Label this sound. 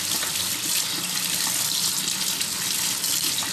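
water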